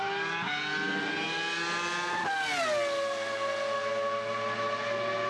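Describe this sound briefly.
Ferrari Formula 1 car's high-revving engine.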